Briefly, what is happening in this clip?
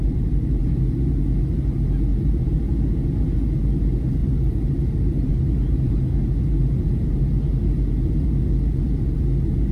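Cabin noise of a Boeing 737-900 airliner: a steady low rumble that stays level throughout.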